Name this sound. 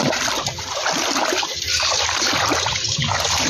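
wading footsteps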